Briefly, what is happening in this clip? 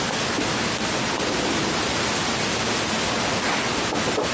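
A steady low hiss of room tone.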